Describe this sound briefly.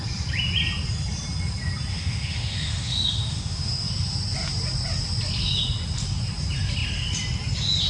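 Many short bird chirps and calls, repeated all through, over a steady low rumble.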